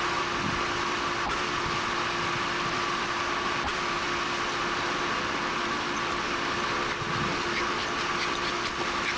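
Steady mechanical hum: a motor running evenly with a constant tone, unchanging throughout.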